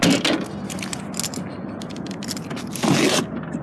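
SUV rear hatch shut with a loud thump about a quarter second in, followed by a smaller knock, scattered clicks and rustling as the car is handled, and a click near the end as a rear side door is worked.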